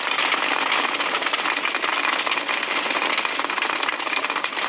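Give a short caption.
Several Hexbug Nano vibrating robot bugs buzzing and skittering across a hard plastic arena: a steady, dense rattle of many tiny ticks.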